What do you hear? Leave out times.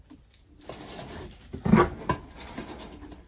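Screwdriver prying at the rim of a metal Flex Seal can to work its press-on lid loose: scattered metal clicks and knocks with faint scraping in between, until the lid comes off.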